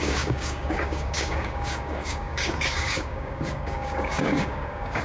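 Rustling and light knocking from things being handled and moved about, with one louder knock a little past the middle.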